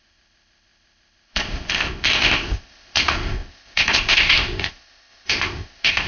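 Typing on a clicky mechanical computer keyboard: five quick runs of keystrokes starting about one and a half seconds in, each cutting off to dead silence.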